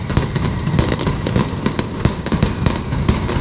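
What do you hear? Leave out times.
Mascletà firecracker barrage: a dense, unbroken rattle of rapid sharp bangs from strings of masclets going off in quick succession.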